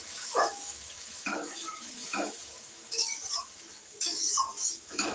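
A metal spatula stirring and scraping spice paste frying in oil in an aluminium kadai, over a steady sizzle. The strokes come irregularly, with a sharper metal clink about four seconds in; this is the masala being fried down (kasha) after the ground spices go in.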